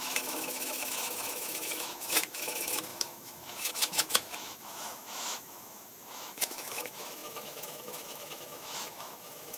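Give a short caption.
Bone needle being scraped and sharpened by hand: faint rasping strokes of a small blade shaving the bone, and of the needle point rubbed on an abrasive sheet, coming in short stretches.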